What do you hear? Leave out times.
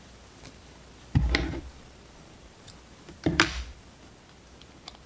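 Hand-embroidery handling noises: an embroidery hoop and cotton fabric being moved about on a wooden desk.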